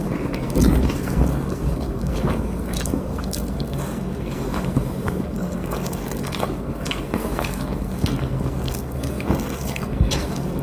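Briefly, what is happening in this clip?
Two people eating rice by hand: fingers mixing and squishing rice on plates, chewing and lip smacks, many small clicks over a steady low hum.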